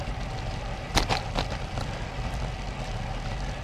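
Wind rushing over a GoPro camera's microphone and road bike tyres rolling on a concrete street at about 15 mph, a steady low rush, with a few sharp clicks about a second in.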